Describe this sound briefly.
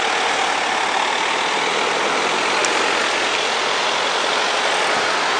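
Steady traffic noise of a queue of cars rolling past at low speed, tyres and engines making an even hiss.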